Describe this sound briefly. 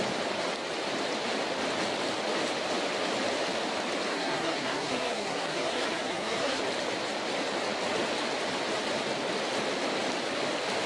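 Whitewater of a mountain-river rapid rushing over rocks: a steady, unbroken sound of churning water.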